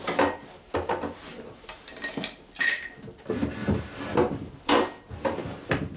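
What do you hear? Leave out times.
Rummaging through a wooden drawer and kitchen shelves.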